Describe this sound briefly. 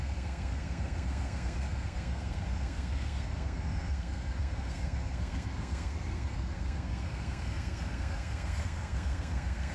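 Amtrak GE Genesis P42DC locomotive's diesel engine running steadily with the train standing still, a loud, constant low rumble.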